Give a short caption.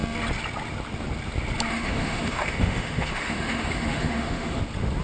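Water sloshing and lapping against an inflatable tube drifting on a lazy river, with scattered small splashes and clicks, louder surges now and then, and faint voices of other bathers.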